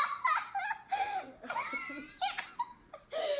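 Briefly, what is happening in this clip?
A child laughing hard.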